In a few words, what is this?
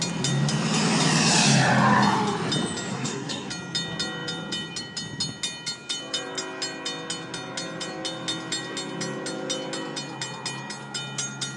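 crossing bell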